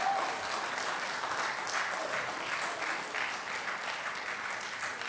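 A church congregation applauding in dense, steady clapping that fades a little toward the end.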